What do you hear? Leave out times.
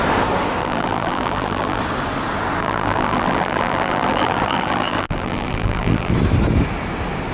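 A car drives past on the road with steady traffic noise behind it.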